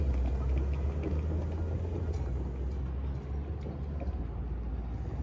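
Low rumble of a passing vehicle fading away over the first few seconds, over steady street noise.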